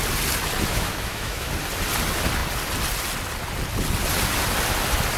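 Wind buffeting the microphone, with water rushing and splashing along the hull of a sailboat under way. The wash swells and fades every second or two.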